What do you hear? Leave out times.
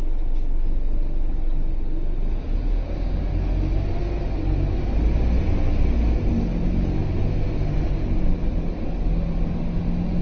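Scania K320UB bus's rear-mounted five-cylinder diesel running under way, heard from the back seats inside the cabin: a steady engine hum and road noise, with the engine note rising and falling several times as the bus accelerates and changes gear.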